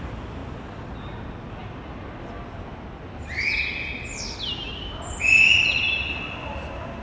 Brüsseler Platz, Köln - solitude bird and weekend people
Köln, Brüsseler Platz, solitude bird singing in a tree at night, noisy weekend people. it's relatively warm, many people are on the streets on this friday night.
(tech note: sony pcm d50, audio technica AT8022)